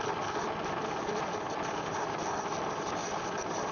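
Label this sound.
lathe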